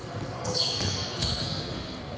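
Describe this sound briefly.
Basketball game in a gym: a ball bouncing on the court, short high sneaker squeaks, and players' voices in the background.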